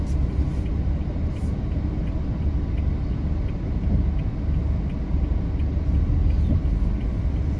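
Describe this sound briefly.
Steady low rumble of a car moving slowly in stop-and-go city traffic, heard from inside the cabin, with a few faint clicks.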